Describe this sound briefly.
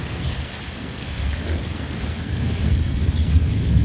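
Steady rain falling.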